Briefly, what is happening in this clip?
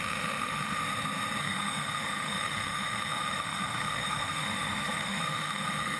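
Onboard sound of a CompARF Flash RC jet in flight: the small jet turbine's steady high whine over a rush of air past the camera, the pitch of the whine dipping and rising slightly a couple of times.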